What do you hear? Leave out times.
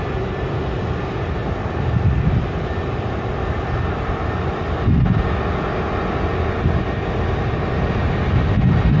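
Boeing 757-300 airliner's jet engines at takeoff thrust as it rolls down the runway, passes and climbs away: a high whine that falls in pitch as it goes by.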